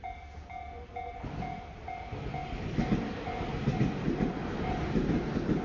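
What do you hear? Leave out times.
Japanese level-crossing warning bell ringing in a fast, steady repeated clang while a Tobu Tojo Line train passes, its wheels clattering over the rail joints.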